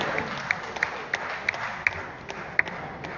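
Applause and crowd noise in a large hall after a table tennis point, dying away, with scattered sharp clicks through it.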